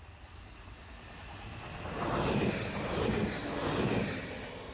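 Pesa Elf electric multiple unit passing close by on the tracks. Its rumble builds and peaks about two to four seconds in with a few beats of wheel clatter, then fades.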